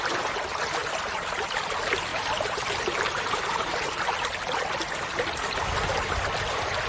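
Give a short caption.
Shallow stream flowing over rocks: a steady, even babble of running water, bright and light, with little low rumble.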